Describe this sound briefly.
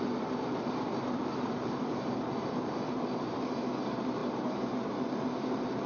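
Diesel engines of road-paving machinery and dump trucks running steadily, with a constant engine hum underneath.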